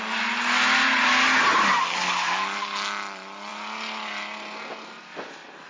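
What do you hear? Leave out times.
Slalom cars driven hard, engines revving up and down over and over, with repeated bursts of tyre squeal as they slide sideways through the turns.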